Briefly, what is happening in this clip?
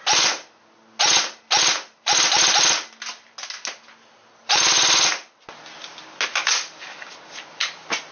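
ASG CZ Scorpion EVO 3 A1 electric airsoft gun firing.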